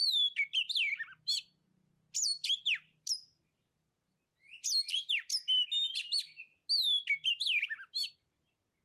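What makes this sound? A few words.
magpie-robin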